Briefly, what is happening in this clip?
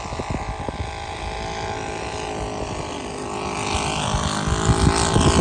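Engine of a radio-control scale F4B biplane running as the model makes a low pass, getting louder as it comes in and dropping in pitch as it goes by.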